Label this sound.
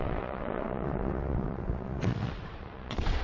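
firework shell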